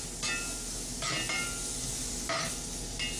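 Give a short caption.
Butter sizzling as it melts in a hot Lodge 10-inch cast iron skillet.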